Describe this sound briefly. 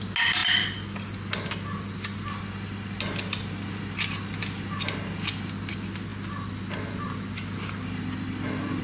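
Small metal-on-metal clicks and clinks from a machined steel puller tool being handled and fitted over a compressor shaft.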